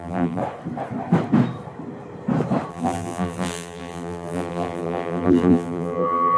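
Electric train standing at a platform: irregular knocks and clatter, joined about six seconds in by a steady two-note electric whine from the train's equipment.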